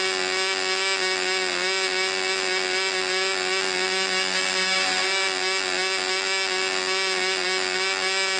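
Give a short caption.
RO-JETT .51 two-stroke model glow engine running steadily under load on a 10x6 propeller, at around 11,000 rpm.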